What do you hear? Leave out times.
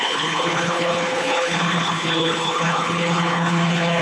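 Small drone in a spherical cage spinning up its propellers.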